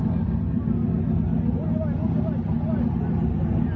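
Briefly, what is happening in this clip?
A box Chevy's engine idling steadily and loudly close by, with people talking around it.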